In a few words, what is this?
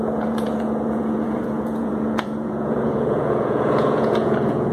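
plastic housing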